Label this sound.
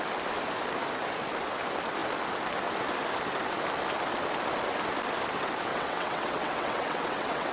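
crowd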